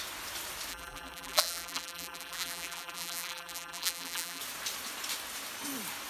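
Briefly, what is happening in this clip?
Steady rain falling, with scattered small clicks and drips.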